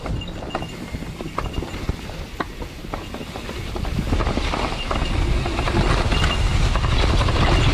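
Mountain bike rolling down a leaf-covered dirt trail: scattered clicks and rattles of the bike over the rough ground, growing louder about halfway through into a dense chatter with a low rumble of wind on the helmet microphone as speed picks up.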